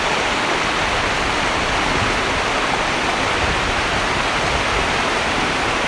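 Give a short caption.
Flowing water in several recordings one after another, each a steady, even rush of noise.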